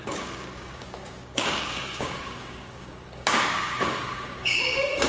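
Badminton rackets hitting a shuttlecock back and forth in a doubles rally: four sharp smacks, one every one and a half to two seconds, each ringing on in the hall. A short high squeak comes near the end.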